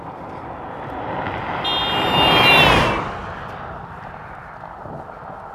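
A motor vehicle passing on the road: its tyre and engine noise swells to a peak about two and a half seconds in and then fades away, with a high whine that drops slightly in pitch as it goes by.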